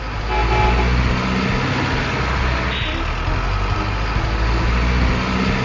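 Truck engine running with a steady low rumble as a loaded dump truck moves, with a short hiss about halfway through.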